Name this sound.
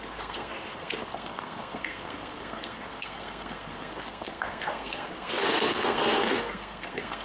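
eating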